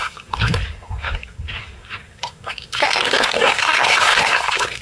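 Water splashing and sloshing in the shallows as a fishing net holding a fish is hauled in by hand: a few short splashes, then a denser stretch of splashing about three seconds in.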